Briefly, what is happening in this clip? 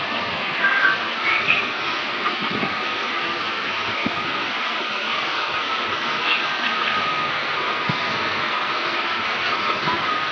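A steady machine-like whirring hum with a faint whine runs throughout, while young Aseel chickens peck grain off a concrete floor with faint scattered taps.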